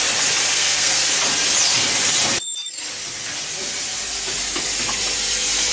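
Automatic assembly and ultrasonic welding machine running: a steady hiss of machine noise with faint ticks and light tones. It breaks off for a moment just under three seconds in.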